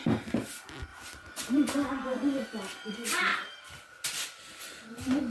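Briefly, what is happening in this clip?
Children's voices talking.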